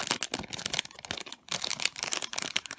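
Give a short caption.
Packaging being unwrapped by hand: dense crinkling and rustling with many small crackles.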